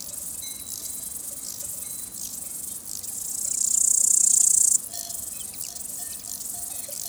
Soundscapes > Nature
Fourroniere - gomphocerus sibiricus
Various stridulations of gomphocerus sibiricus grasshoppers, in the Parc des Écrins mountains, french Alps. Bells of a flock of sheep in the background. Stridulations variées de sauterelles gomphocerus sibiricus , Parc des Écrins, dans les Alpes. Les cloches d'un troupeau de brebis proches. Sennheiser MKH30&MKH50, Decoded MS stereo. July 2025